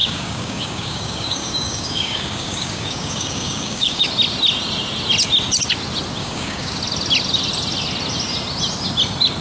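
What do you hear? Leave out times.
Small songbirds chirping and twittering: groups of short, high, quick calls and fast trilled runs come and go, over a faint steady hiss.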